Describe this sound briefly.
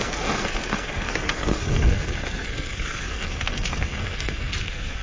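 Electric mountain bike descending a rocky singletrack: tyres crunching and crackling over loose stones and leaves, with the bike rattling and clicking over the bumps.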